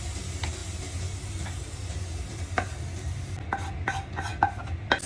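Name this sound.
spatula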